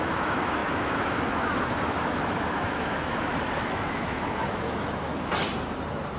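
Steady road traffic noise along a riverside street, a continuous hum of passing cars. A single short, sharp knock stands out about two-thirds of the way through.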